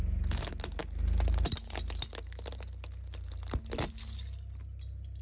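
Car tyre rolling over plastic Rubik's cubes and crushing them, with a run of sharp cracks and snaps. The loudest come about one and a half seconds in and again near four seconds. The car's engine runs as a low, steady rumble underneath.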